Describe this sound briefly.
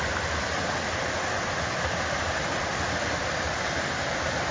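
A mountain stream rushing over mossy boulders, a steady even rush of water.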